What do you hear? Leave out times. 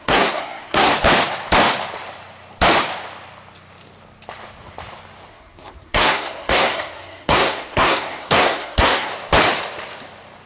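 Handgun shots fired rapidly, mostly in quick pairs.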